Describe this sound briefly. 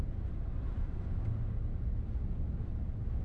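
Steady low rumble inside a Mercedes Actros truck cab at motorway cruising speed: engine drone mixed with tyre and road noise.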